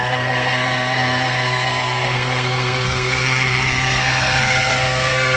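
Small gas engine of a Century 800-size RC helicopter running steadily in flight; from about three seconds in, its higher tones rise and then fall in pitch.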